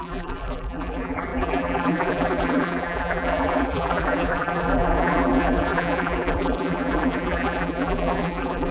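Wind rushing over the microphone and tyre noise from an electric mountain bike on a dirt track, a steady rush that grows louder about two seconds in.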